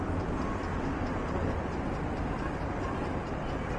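City street traffic: a steady low rumble of car engines and tyres.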